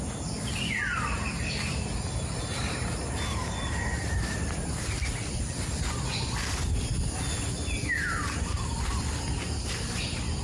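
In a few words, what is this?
bird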